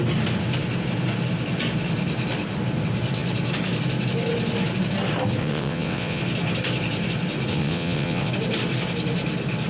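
Graphite pencil shading on drawing paper: faint, continuous scratchy back-and-forth strokes of the lead, over a low steady room hum, with a few light ticks of the pencil.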